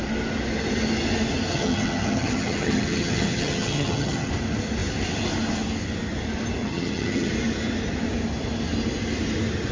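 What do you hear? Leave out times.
Intermodal freight train rolling past close by: a steady rumble of steel wheels on the rails as double-stack container cars and trailer-carrying flatcars go by, with a steady low hum under it.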